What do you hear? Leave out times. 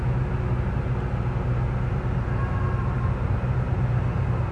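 Steady low drone of a ferry's diesel engines running under way.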